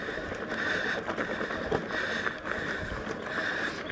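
Mountain bike being ridden on a dirt trail: rough tyre rumble and drivetrain rattle with wind on the microphone, and a higher hiss that swells and fades about once or twice a second.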